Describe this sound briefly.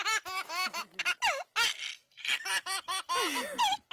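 A baby laughing in quick, high-pitched bursts, over and over, as a goat nibbles at its hand.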